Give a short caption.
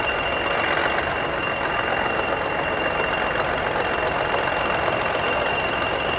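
Diesel shunting locomotive approaching slowly, its engine running steadily and growing louder as it nears. A steady high-pitched whine runs throughout.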